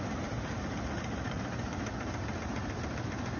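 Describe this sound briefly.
Vintage Allis-Chalmers combine running while it harvests wheat: engine and threshing machinery make a steady, dense mechanical noise.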